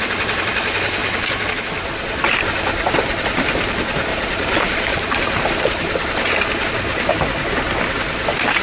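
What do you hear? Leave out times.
A small outboard motor idling with a steady hum.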